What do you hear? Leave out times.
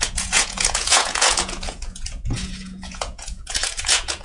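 Trading-card pack wrappers crinkling and tearing as packs are ripped open and handled: a dense, steady run of crackles.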